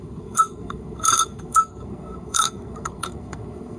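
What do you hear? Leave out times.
Copper cowbell-style bear bell shaken by hand, its clapper striking in short, bright clanks.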